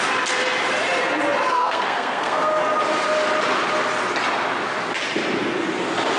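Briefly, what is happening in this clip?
Ice hockey game in an echoing indoor rink: spectators' voices and shouts over steady arena noise, with sharp knocks from play against the boards.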